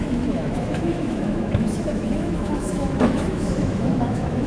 Rouen, France - Rouen cathedral
Indide the Rouen cathedral, with a group of tourists.
July 2016